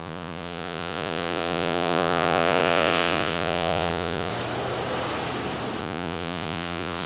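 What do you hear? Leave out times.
Outdoor background noise of a passing vehicle.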